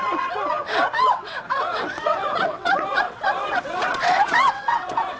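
Several people laughing at once, a stream of overlapping giggles and chuckles, brought on by breathing laughing gas (nitrous oxide).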